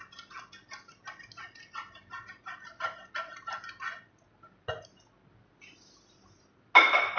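Metal spatula patting grated cheese down in a foil-lined tray: quick crinkly taps, several a second, for about five seconds, then a single click. Near the end, a brief loud pitched sound.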